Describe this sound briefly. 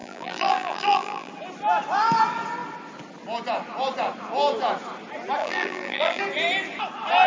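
Footballers shouting and calling to one another during play: several voices at a distance, in short calls.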